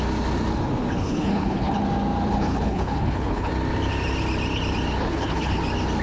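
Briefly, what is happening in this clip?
An engine running continuously, its pitch dipping and rising again several times, with about half a dozen short high-pitched squeals over it.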